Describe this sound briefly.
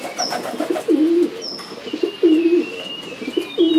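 Wood pigeon cooing in repeated low phrases.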